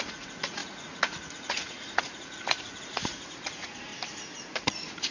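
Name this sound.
footsteps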